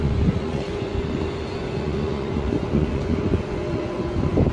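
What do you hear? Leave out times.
Stationary Tangara electric train humming at the platform, a steady held tone from its onboard equipment over a gusty low rumble of wind on the microphone.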